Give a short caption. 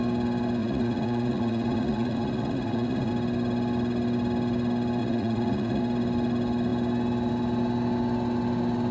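Electric potter's wheel motor humming steadily as the wheel spins, a few fainter tones in it drifting slightly in pitch.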